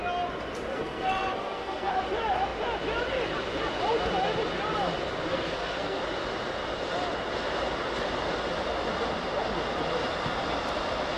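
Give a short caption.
Youth football players calling out to each other on the pitch over a steady background rumble.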